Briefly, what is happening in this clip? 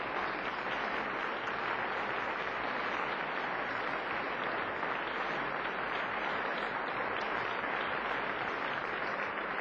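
Concert audience applauding.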